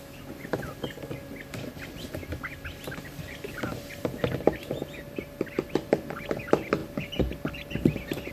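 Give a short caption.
Young coturnix quail chicks shuffling in wood shavings with soft chittering.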